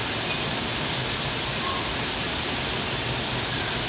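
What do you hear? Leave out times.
Steady, even rushing of falling water.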